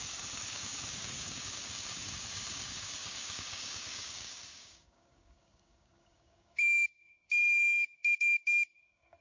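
Steady steam hiss from a 4-inch-scale Burrell traction engine, fading out about four and a half seconds in. After a pause its steam whistle sounds five toots on one high note: a short one, a longer one, then three quick ones.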